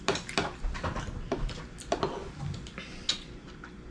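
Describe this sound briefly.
A metal spoon clicking against a wooden soup bowl while someone eats: scattered light knocks.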